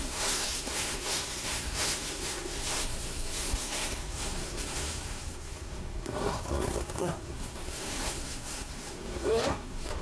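Zip on a soft fabric travel pillow being done up in a series of short rasps, with the cloth rustling as it is handled. A louder burst of handling noise comes about seven seconds in.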